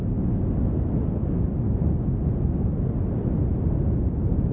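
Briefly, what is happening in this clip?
Campfire burning in the open, heard as a loud, steady low rumble with wind buffeting the microphone.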